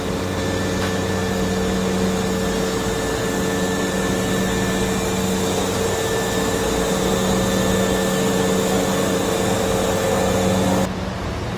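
Hankyu electric train running with a steady hum: a low drone with a higher steady tone above it, over noise. The hum drops suddenly to a quieter, duller noise near the end.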